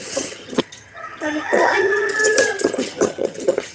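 Water splashing from a plastic dipper poured over a dog's coat, with a few clicks, then a dog whining in a long, wavering, pitched call lasting about two and a half seconds.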